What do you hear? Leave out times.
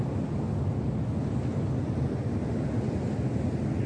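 Rough surf from a storm swell breaking and washing on a sandy beach, with wind buffeting the microphone: a steady, loud wash with no breaks.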